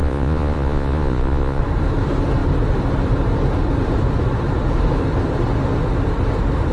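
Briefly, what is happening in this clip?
Car driving at a steady pace: constant low engine hum and road rumble from the tyres, with no change in speed.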